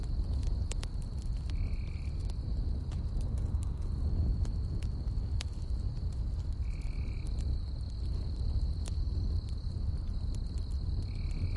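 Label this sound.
campfire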